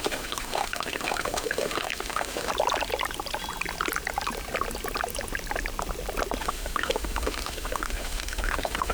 해빙강 thawing rivulet
...ice melt flows beneath a frozen rivulet
강원도, 대한민국, 24 January 2021, 12:00